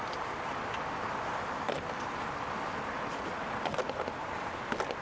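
Plastic door-panel trim cover of a 2006 Nissan Xterra being pried off by hand, its retaining clips giving sharp clicks and snaps about one and a half seconds in and again in a quick cluster around three and a half to four and a half seconds in, over steady background noise.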